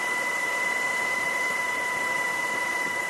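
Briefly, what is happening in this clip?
Helicopter turbine engines running at flight power.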